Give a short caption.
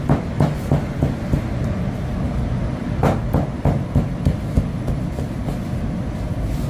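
Bakery equipment running with a steady low rumble.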